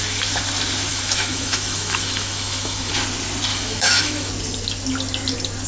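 Papad (appalam) pieces frying in hot oil in a steel kadai: a soft, steady sizzle dotted with small crackles, with one sharp click about four seconds in.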